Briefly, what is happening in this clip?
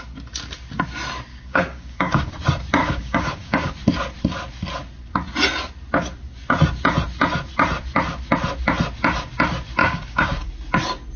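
Knife chopping Italian parsley.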